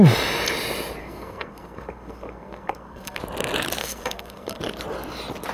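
A man's short, loud wordless exclamation of delight right at the start, then eating a pistachio donut: biting and chewing, with the paper wrapper crinkling. A second bite comes about four seconds in.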